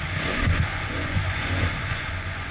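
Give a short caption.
Motocross bike engine revving up and down as it is ridden hard around a track, swelling louder and falling back several times, with wind noise on the microphone and knocks from the bumps.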